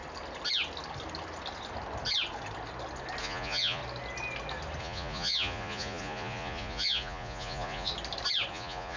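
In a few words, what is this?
sparrow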